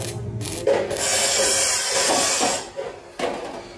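Stick arc welding on steel tubing: a few short crackles as the electrode arc is struck, then from about a second in a steady sizzling hiss of the running arc that stops near three seconds.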